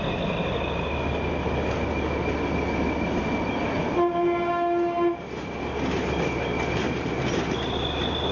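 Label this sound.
diesel locomotive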